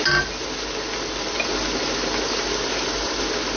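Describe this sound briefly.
Sliced onions and whole spices sizzling in hot oil in an aluminium pot, just turning light brown. A wooden spatula stirs and scrapes through them.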